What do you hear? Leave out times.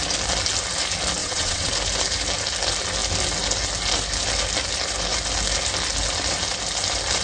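Canned stewed beef and chopped onion faintly sizzling as they fry in a frying pan, in the fat from the tin.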